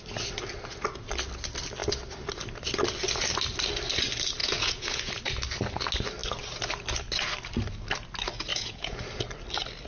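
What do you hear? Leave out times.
Hubba Bubba bubble gum being chewed.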